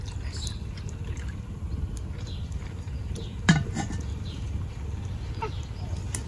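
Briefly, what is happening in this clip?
Small birds chirping in the background of an outdoor cooking scene, with occasional clinks and knocks of pots and cooking utensils, the two sharpest coming late. A low steady rumble lies underneath.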